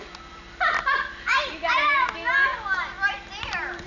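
Young children's high-pitched voices calling out and shouting, starting about a second in, with no clear words.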